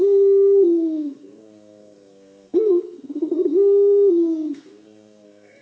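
Puter pelung, a long-voiced domestic Barbary (ringneck) dove, cooing twice about three seconds apart. Each coo is a short rising note followed by a long held note that slides down at the end.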